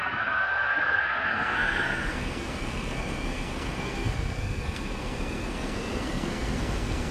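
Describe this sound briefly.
A B-52's jet engines whining steadily with a high tone.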